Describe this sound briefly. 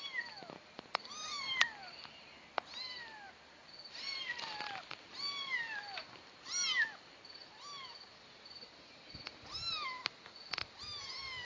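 Kittens mewing.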